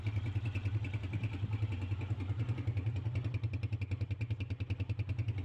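Honda CG 125 single-cylinder four-stroke engine idling with a steady, even beat and no knock or rattle. The loose rivets on its flywheel magneto rotor have just been welded.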